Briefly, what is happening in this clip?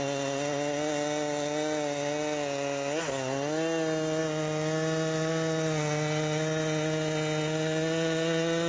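Husqvarna 394XP two-stroke chainsaw running under load, cutting through a log butt.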